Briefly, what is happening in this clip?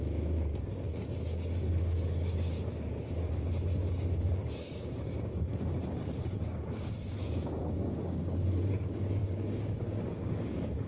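2017 Honda NC750X's parallel-twin engine running under load while ridden over a sandy off-road track.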